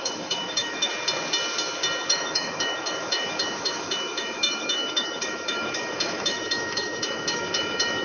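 Railway level-crossing warning bell ringing fast, about four metallic strikes a second, over the steady hiss of rain.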